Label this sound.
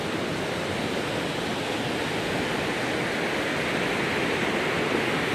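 river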